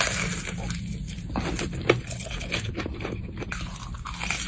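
A person biting into and chewing crunchy fried food coated in hot sauce, close to the microphone: a run of sharp crunches, one louder about two seconds in.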